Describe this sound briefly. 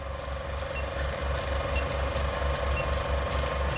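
Old film projector clattering steadily.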